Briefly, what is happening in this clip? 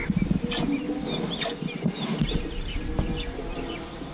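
A cow being milked by hand into a small steel bowl.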